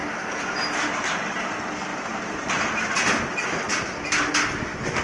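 Concrete block-making machinery running with a steady mechanical din and a low hum, broken by sharp metallic clanks and knocks, a pair about a second in and clusters around three and four and a half seconds in.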